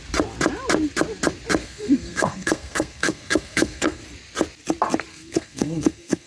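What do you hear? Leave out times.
Cleaver chopping spice ingredients for a curry paste on a round wooden chopping board.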